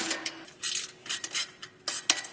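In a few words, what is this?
ratchet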